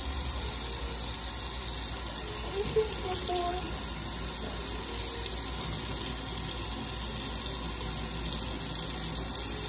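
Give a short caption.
Kitchen faucet running a steady stream of water into a stainless steel sink while a kitten is bathed under it.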